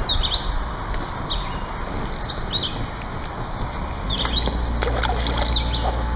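Small birds chirping repeatedly in short, high calls, over a low rumble and a few soft clicks of fishing tackle being handled.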